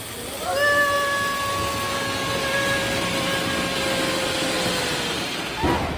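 Diwali ground fountain firework (anar) spraying sparks with a steady hiss. A whistle rises in about a second in, holds one steady pitch for about four seconds, then fades. A sharp crack comes near the end.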